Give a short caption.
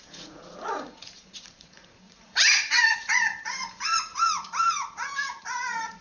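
Bouvier des Flandres puppies yelping and whining.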